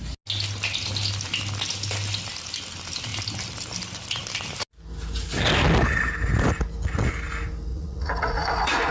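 Fish frying in hot oil, a steady sizzle; after a cut, metal spoons scraping and clinking against china plates as the fried fish is broken apart and served.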